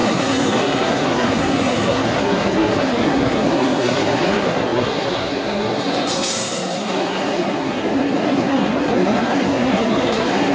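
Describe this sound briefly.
Double-stack intermodal freight train's container well cars rolling past on a curve: a steady rumble and clatter of wheels on rail.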